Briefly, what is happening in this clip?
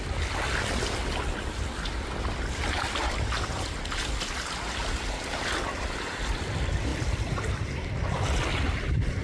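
Sea waves washing on the shore, with wind buffeting the microphone.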